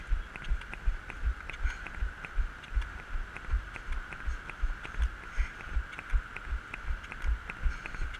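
Rhythmic strides of running on crutches: low thumps about two or three a second, each with a light click, over a steady hum.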